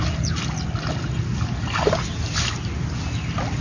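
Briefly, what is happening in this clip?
Footsteps through grass as irregular soft clicks over a low steady rumble, with a few brief falling chirps.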